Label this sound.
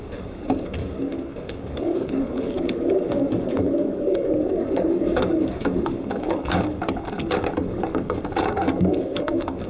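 pigeon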